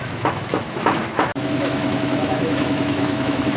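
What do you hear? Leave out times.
Charcoal fire crackling and popping as a fan blows sparks off the coals.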